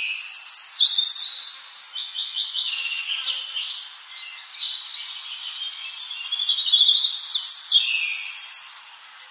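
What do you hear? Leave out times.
Oriole nestlings begging at the nest.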